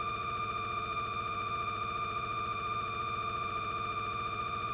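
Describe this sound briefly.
Loud, steady buzzing tone from a crashed Windows Vista virtual machine in VirtualBox, its sound output stuck repeating a tiny fragment of audio after a BAD_POOL_CALLER blue-screen crash.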